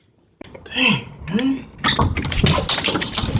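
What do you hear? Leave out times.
A brief voice-like sound.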